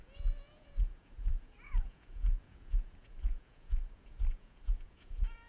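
Heavy footsteps close to the microphone at a steady walking pace, about two a second. Over them a toddler's high-pitched vocalizing: a long, warbling squeal near the start, a short falling cry about one and a half seconds in, and another high call near the end.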